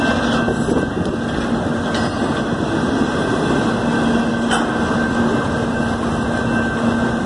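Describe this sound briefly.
Double-stack container train on steel well cars rolling steadily past at close range: continuous noise of wheels on the rails and cars moving, with a steady low hum that fades out and back in a few times.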